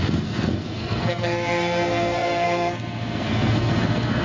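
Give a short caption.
Heavy trucks' diesel engines running as they drive past.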